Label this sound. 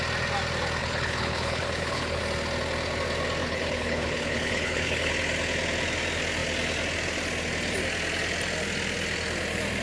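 tractor engine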